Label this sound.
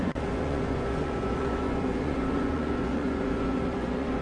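sugarcane harvester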